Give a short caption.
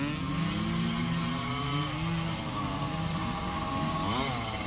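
Small micro (youth) dirt bike engines revving hard.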